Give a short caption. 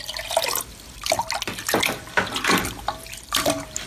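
Hands squeezing slime.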